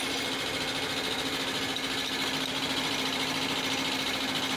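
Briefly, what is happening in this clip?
High-pressure supply pump of a Bosch diesel injection-pump test bench running with a rapid, steady hammering and a constant hum, feeding diesel at about 25 bar into an inline injection pump for a pre-stroke timing check.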